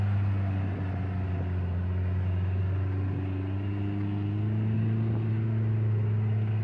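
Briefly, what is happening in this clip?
Lifted Toyota pickup's engine running at low revs under load as the truck crawls up a steep rock slab.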